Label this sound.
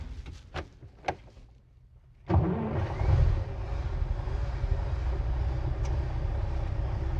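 car engine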